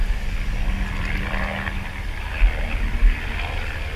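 Deep, steady low rumble with an engine-like hum for about the first half, and two dull thumps near the end.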